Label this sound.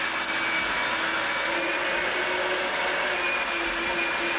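machine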